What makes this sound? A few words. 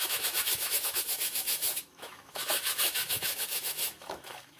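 scrub brush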